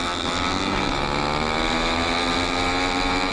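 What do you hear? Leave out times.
Single-cylinder four-stroke racing kart engine at full race pace, its pitch climbing as it accelerates and falling each time it slows for a corner, several times over.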